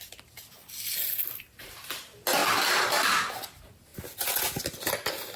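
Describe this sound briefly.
Plastic sequins and confetti shaken out of small plastic containers onto slime in a glass dish: irregular rattling and clattering in short bursts, with quieter gaps between them.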